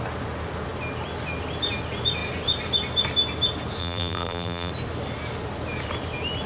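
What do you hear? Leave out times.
Small birds chirping.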